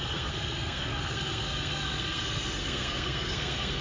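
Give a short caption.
CSX freight train's diesel locomotives passing close by, a GE Tier 4 unit leading a lashup of EMDs: a loud, steady engine rumble with high whining tones over it.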